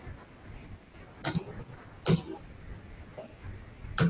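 Two short, sharp clicks a little under a second apart over near silence: a computer being clicked to advance a slideshow build.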